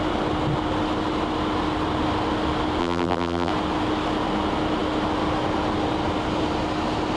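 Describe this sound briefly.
Steady, loud running of a farm tractor's engine with a constant hum as it hauls a line of grain hopper wagons, mixed with the general mechanical noise of the grain plant.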